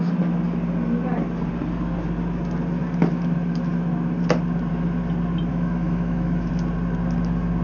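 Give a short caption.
Bathroom exhaust fan running with a steady electric hum and low rumble.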